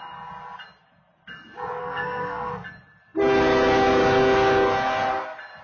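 BNSF locomotive air horn sounding the end of the long-long-short-long grade-crossing signal: a long blast that ends about a second in, a short blast, then a louder long blast that stops near the end, over the low rumble of the approaching train.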